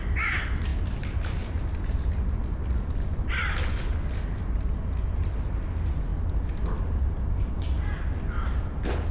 Seraing, Belgique - Crow
We are eating on the furnaces of the abandoned coke plant. A crow is looking to our bread and is asking us, in aim to have some of it.